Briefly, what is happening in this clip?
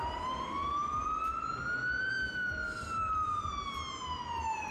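Emergency vehicle siren in a slow wail.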